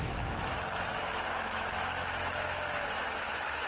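A steady rushing noise that swells in just after the start, with a brief low rumble at its onset.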